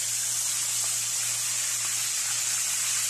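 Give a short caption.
Talakitok (trevally) steaks frying in a pan of hot oil: a loud, steady sizzle, with a steady low hum underneath.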